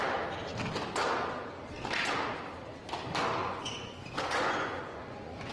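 A squash rally: the ball cracks off racquets and court walls about once a second, each hit echoing around the court. A short rubber-soled shoe squeak on the court floor comes about four seconds in.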